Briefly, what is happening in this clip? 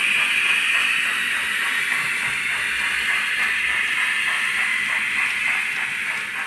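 Sound decoder of a OO-gauge Bachmann GWR Class 45xx Prairie tank model playing fast steam-exhaust chuffs with hiss through its small speaker, mixed with the clatter of the model's mechanism and wheels.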